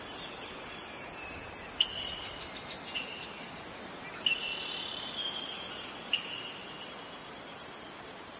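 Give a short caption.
Steady high-pitched insect chirring, like a cricket chorus.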